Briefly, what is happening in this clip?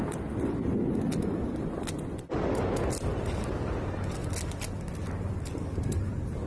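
Hand-held sparkler fizzing and crackling, with many scattered sharp pops.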